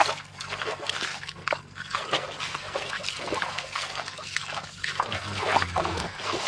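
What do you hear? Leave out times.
Water trickling and splashing, with many small irregular splashes.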